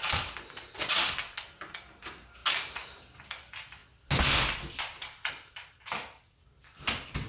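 Footsteps and knocks on a hardwood floor in an empty room: about six irregular thumps, with one heavier, deeper thud a little past halfway.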